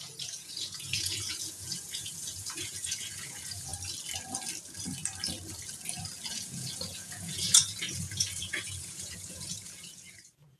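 Tap water running and splashing onto carrot patties in a wire-mesh strainer, with small clicks throughout and one sharper knock about seven and a half seconds in. The water cuts off near the end.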